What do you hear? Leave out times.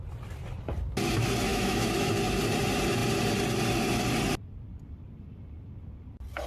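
Diced tomatoes and peppers sizzling in a ceramic frying pan on an electric hot plate, with a wooden spatula stirring and clicking against the pan.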